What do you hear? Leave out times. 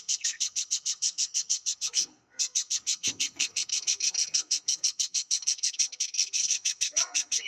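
Budgerigar chatter.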